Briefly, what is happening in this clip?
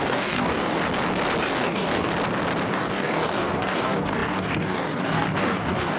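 Cruiser motorcycle at steady riding speed: loud wind rushing over the microphone, with the engine's steady low drone underneath.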